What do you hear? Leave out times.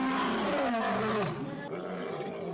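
Lion roaring.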